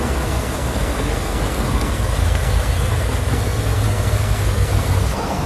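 Steady rushing outdoor background noise with no distinct events, and a low hum underneath it in the middle.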